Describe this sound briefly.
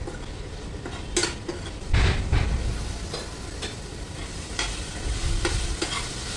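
Small onions and tomato frying in oil in a stainless steel pan with a steady sizzle, stirred with a steel slotted spoon that knocks and scrapes against the pan now and then.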